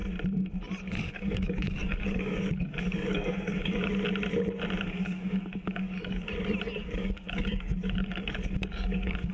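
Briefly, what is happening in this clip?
Mountain bike riding noise picked up by a camera mounted on the bike: a steady rumble from the tyres and wind, with many small knocks and rattles as the bike rolls over the rocky, leaf-covered trail.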